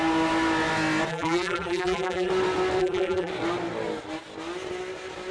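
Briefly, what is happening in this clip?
Drifting car held at high revs.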